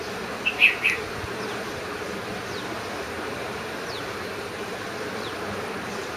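Steady outdoor hiss with an insect-like buzz, broken about a second in by three short, sharp high chirps in quick succession, and a few faint falling peeps afterwards.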